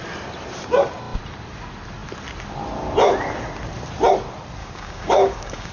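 A dog barking four times, the last three about a second apart.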